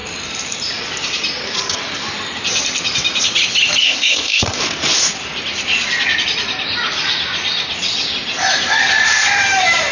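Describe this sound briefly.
Birds chirping and calling in several short bursts.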